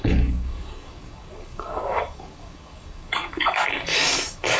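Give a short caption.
Close-up eating sounds: soft, wet mouth smacks and slurps of jelly and pudding.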